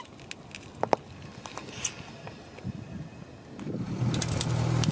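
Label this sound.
squeaky toy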